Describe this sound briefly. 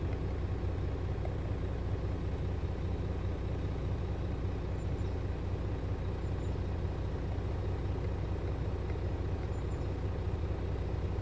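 Scania R450 truck's 13-litre inline-six diesel idling steadily, heard from inside the cab. A low, even hum with no change in engine speed.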